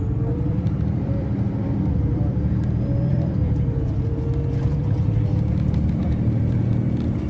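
Cabin noise of a moving road vehicle: a steady low engine and road rumble with a wavering drone that drifts slowly up and down in pitch.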